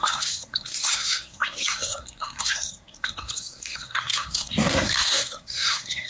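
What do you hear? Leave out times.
Scattered clicks, taps and wet squelches of hand food preparation: dough being kneaded with water in a metal bowl and onion being cut with a knife.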